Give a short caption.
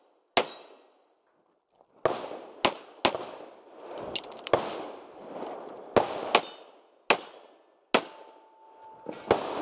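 A pistol fired in quick strings of shots during a timed multigun stage, with short pauses between strings. Some hits leave a brief metallic ring from steel targets. Footsteps crunch on gravel as the shooter moves between shooting positions.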